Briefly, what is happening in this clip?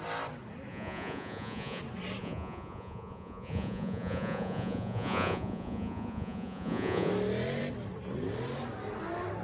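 Off-road vehicle engines revving hard, their pitch climbing and dropping again and again as they accelerate and let off.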